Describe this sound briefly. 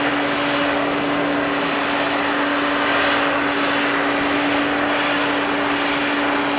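A heavy engine running steadily with a constant hum.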